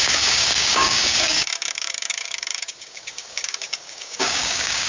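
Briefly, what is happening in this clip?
Chopped ribeye sizzling in beef fat on a hot flat-top griddle, with a steel scraper ticking against the griddle now and then.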